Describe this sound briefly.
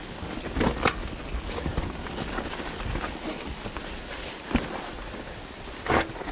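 Commencal Meta SX mountain bike rolling fast down a wet dirt trail: a steady rush of tyre noise with several sharp clatters from the chain and frame as it hits roots and rocks.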